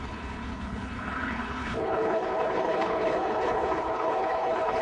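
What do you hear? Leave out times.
Diesel freight locomotive's multi-note air horn sounding the grade-crossing signal.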